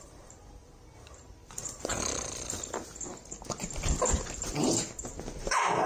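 Lhasa Apso dog growling and barking in play, starting about one and a half seconds in, in rough rising and falling bouts with the loudest one near the end.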